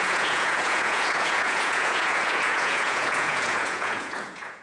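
A small audience applauding steadily, then the clapping dies away near the end.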